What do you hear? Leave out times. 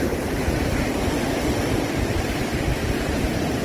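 Ocean surf washing onto a sandy beach, with wind buffeting the microphone.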